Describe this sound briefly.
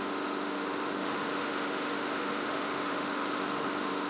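Bass boat's outboard motor running at a steady, even pitch.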